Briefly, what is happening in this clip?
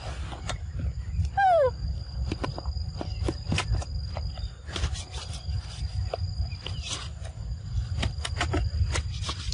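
Young macaque eating fruit, with irregular wet chewing and smacking clicks.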